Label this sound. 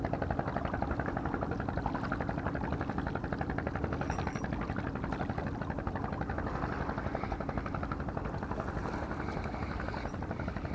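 sea water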